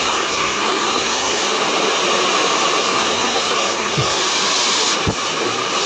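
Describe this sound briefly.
Handheld hair dryer blowing steadily on high, a loud even rush of air, as it dries and straightens long hair over a brush.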